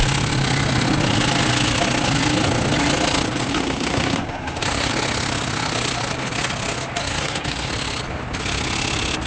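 A paintbrush scrubbing dust off a pressed-metal engine heat shield in quick back-and-forth strokes, a steady rough rubbing with short breaks about four and a half and eight and a half seconds in.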